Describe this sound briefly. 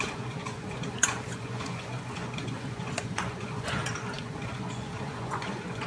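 Two Formosan mountain dog puppies eating from a stainless steel bowl: irregular light clicks and clinks of mouths and food against the metal, over a faint steady hum.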